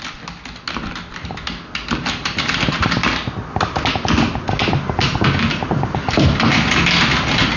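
Typing on a computer keyboard: a quick, uneven run of key clicks that gets busier after the first couple of seconds.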